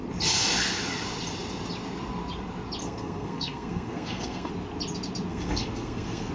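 Small birds chirping in short high calls scattered throughout, over a low steady rumble, with a brief hiss about half a second in.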